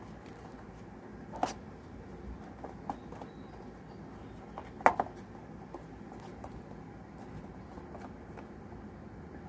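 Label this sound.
animal call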